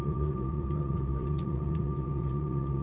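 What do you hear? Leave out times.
Steady cabin rumble of an Airbus A320-family airliner taxiing with its engines at idle, with a low hum and a thin, steady higher whine running through it.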